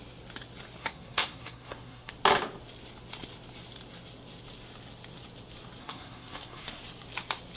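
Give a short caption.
Paper shipping mailer being handled and opened by hand: scattered crinkling and rustling with sharp crackles.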